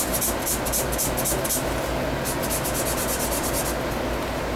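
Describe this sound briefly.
Teal felt-tip marker scratching on paper in runs of quick back-and-forth strokes as a letter is coloured in, with a few short pauses between runs.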